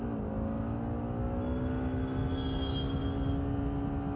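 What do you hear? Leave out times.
A single-cylinder 200 cc motorcycle engine pulling hard under acceleration.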